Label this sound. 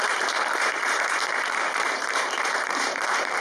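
applause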